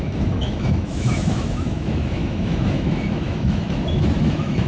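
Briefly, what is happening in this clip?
A New York City subway car on the A line running, heard from inside by the doors.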